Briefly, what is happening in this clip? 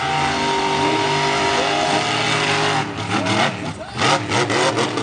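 Monster truck engines running hard and revving, the pitch repeatedly climbing and dropping between stretches of steady high revs.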